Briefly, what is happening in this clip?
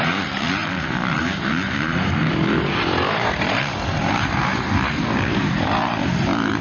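Several motocross dirt bikes racing, their engines revving up and down repeatedly as they accelerate, shift and pass.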